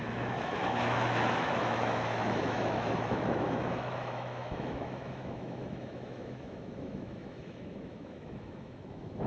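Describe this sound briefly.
Lada Niva 4x4's four-cylinder engine revving hard as it drives through a boggy meadow, its wheels spinning and throwing mud.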